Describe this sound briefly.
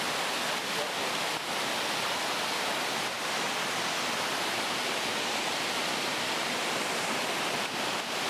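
A waterfall and the cascades below it, with water falling into a pool and pouring over rocks in a steady, unbroken rush. It is more hiss than rumble.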